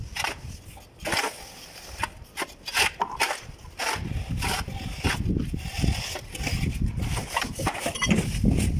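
Plastering tools scraping and rubbing across wet cement plaster on a wall, in a series of short strokes.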